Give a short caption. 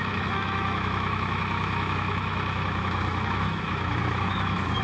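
Swaraj 744 FE tractor's three-cylinder diesel engine running steadily under load while pulling an 11-tyne cultivator through dry soil.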